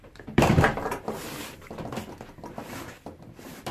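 A heavy 12 V lead-acid car battery is set down on a workbench with a thud about half a second in. Lighter knocks and shuffling of its plastic case follow as it is shifted into place.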